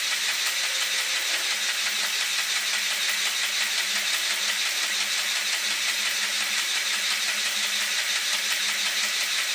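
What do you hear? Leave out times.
Steady, even hiss with a faint low hum, unchanging throughout.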